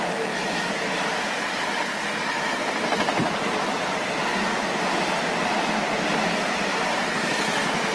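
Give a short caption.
Container freight train approaching and running through the station close by.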